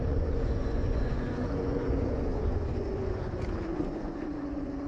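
72-volt 5000-watt electric pit bike's motor whining as it rides, its single tone slowly dropping in pitch as the bike slows, over a steady rush of wind and tyre noise on packed snow.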